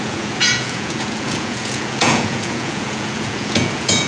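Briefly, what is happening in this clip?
Butcher's knife and meat cleaver knocking on a wooden stump chopping block while lamb is trimmed.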